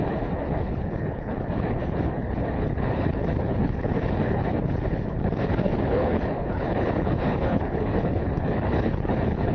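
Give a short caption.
Steady wind rush on the microphone of a camera riding along on a road bike, with the rolling noise of the bike underneath.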